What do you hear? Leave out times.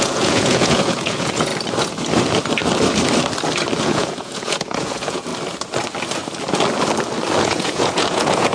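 Fogo Premium lump charcoal pouring from its bag into a Weber Ranch Kettle: a dense, rattling clatter of chunks tumbling onto the charcoal grate.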